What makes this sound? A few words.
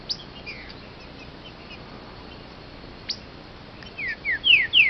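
green-winged saltator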